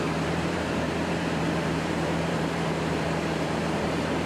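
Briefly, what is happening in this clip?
Cessna 150's four-cylinder Continental O-200 engine and propeller droning steadily in flight, heard inside the cabin as a constant low hum over a steady rushing hiss.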